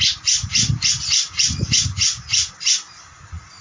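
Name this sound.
bulbul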